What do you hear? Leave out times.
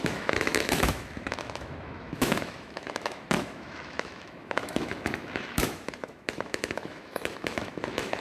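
Many fireworks going off at once: a constant crackle and popping of firecrackers.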